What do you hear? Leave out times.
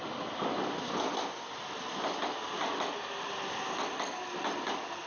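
A Meitetsu 3000-series-family stainless electric train runs through the station at speed without stopping. There is a loud rush of wheels on rail.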